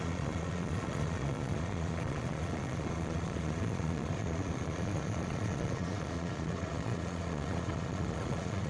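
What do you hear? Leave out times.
Steady, even drone of an aircraft in flight, heard from inside its cabin, with a few faint steady tones above the low rumble.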